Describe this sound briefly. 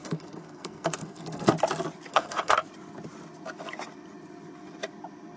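Irregular metal clinks, knocks and scrapes of a hand tool working on the old three-handle shower valve stems and their trim, over a steady hum.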